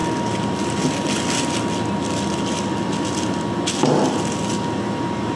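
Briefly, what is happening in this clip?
Steady background noise of a working bakery kitchen: a constant high machine whine over an even hum.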